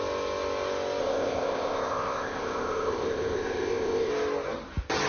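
A steady machine hum made up of several tones, which fades out near the end. It is cut off by a click, and a loud, even hiss follows.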